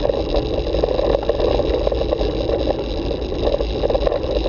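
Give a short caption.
Road bicycle riding on tarmac, heard through a handlebar-mounted camera: a steady noise of tyre and road vibration carried through the mount, with light rattling.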